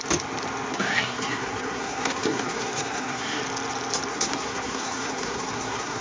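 Steady hum of an induction cooktop running under a frying pan, with eggs frying quietly in butter and a few sharp clicks and taps as an egg is cracked over the pan.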